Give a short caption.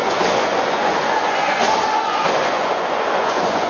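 Steady, loud crowd noise from the spectators at a wrestling battle royal, broken by irregular sharp thuds of wrestlers hitting the ring.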